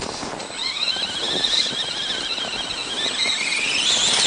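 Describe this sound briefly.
High whine of an Axial RC rock crawler's electric motor and gears as it drives through snow, the pitch climbing and dropping with the throttle.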